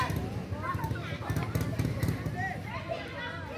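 A group of children chattering and calling out over one another.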